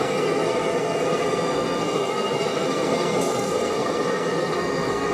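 A steady engine sound from the sound modules of radio-controlled model trucks and construction machines, mixed with the even din of a busy exhibition hall.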